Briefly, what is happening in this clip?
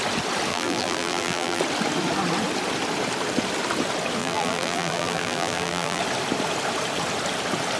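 Shallow rocky stream running steadily over stones.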